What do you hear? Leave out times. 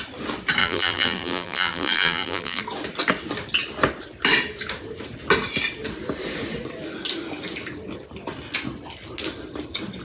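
Steamed clam shells clicking and clattering against each other and against dishes as clams are picked from a heaped bowl. The clinks are scattered and irregular.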